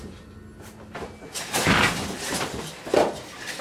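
A closet door being handled: a rustle and knock about two seconds in, then one sharp knock a second later.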